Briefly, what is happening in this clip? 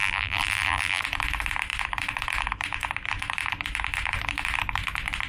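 QK65 aluminium mechanical keyboard with lubed Sunny Side Up linear switches and PBT keycaps: a marbly, poppy clack.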